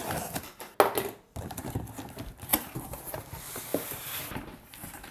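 A cardboard shipping box being opened: packing tape slit and torn, the cardboard flaps pulled back and paper packing inside rustled, with a few sharp clicks and knocks, the loudest about half a second in.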